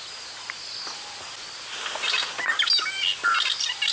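Wild birds calling: after a quiet first half, a quick series of short chirps and upward-sweeping notes, over a faint steady high-pitched drone.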